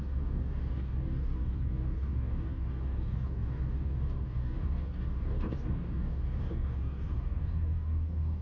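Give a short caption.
Engine of a homemade all-terrain vehicle running steadily under heavy load at low speed, dragging about half a ton of rails along the ground in front-wheel drive.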